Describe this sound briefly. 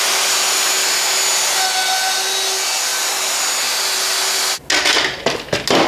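Festool plunge router with its dust extraction running steadily while drilling a row of 5 mm holes through an LR32 guide rail.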